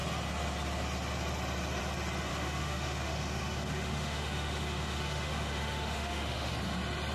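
Massey Ferguson 385 tractor's diesel engine running steadily under load as it pulls a trolley heaped with soil.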